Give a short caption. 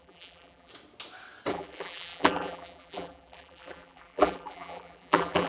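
Irregular thumps, knocks and scrapes of a plastic folding table and stacked storage containers being carried and loaded into an SUV's open cargo area.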